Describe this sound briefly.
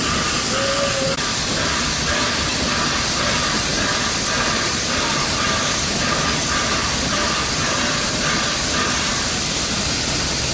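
Victorian Railways R class 4-6-4 steam locomotive R761 standing still, with steam escaping low around its cylinders in a loud, steady hiss.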